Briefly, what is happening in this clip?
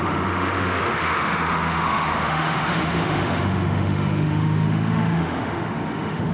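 A diesel bus engine running close by with a steady low hum.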